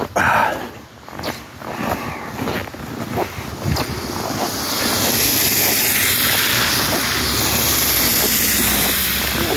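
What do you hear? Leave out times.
Footsteps crunching on packed snow.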